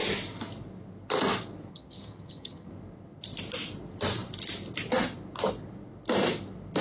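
Water being gulped from a plastic bottle in one long drink: about a dozen short, sharp sounds, one every half second to a second.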